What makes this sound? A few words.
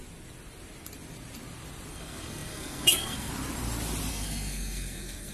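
air rifle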